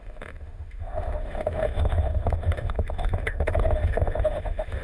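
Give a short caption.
Muffled underwater noise picked up by a camera mounted on a speargun: a low rumble of water moving over the camera that swells and fades as the diver swims.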